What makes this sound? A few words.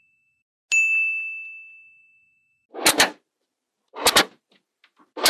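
magnetic balls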